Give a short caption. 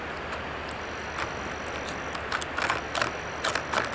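Two cats eating food from a small plastic tub.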